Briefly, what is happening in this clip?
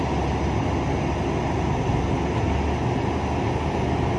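Steady engine and road hum heard inside a car's cabin as it idles and creeps forward in a traffic jam.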